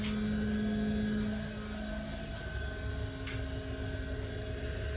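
Smoking booth's air filtration system running: a steady mechanical hum over a low rumble, with a single short click about three and a half seconds in.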